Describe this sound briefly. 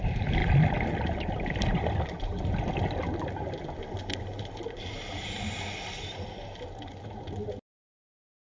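Underwater sound of a scuba dive heard through a camera housing.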